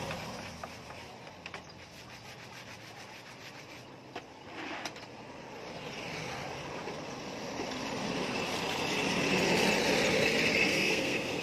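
Hands scrubbing and rubbing at a wet motorbike's front wheel during a wash, with scattered clicks. A rushing noise then builds, peaks about nine and a half seconds in and eases near the end.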